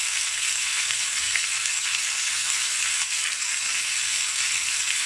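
Freshly added raw diced chicken breast frying in hot olive oil in a stainless steel pan, a steady sizzle.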